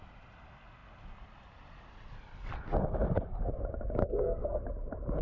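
Steady rush of river water, then from about three seconds in a louder, choppy splashing and sloshing of water close by.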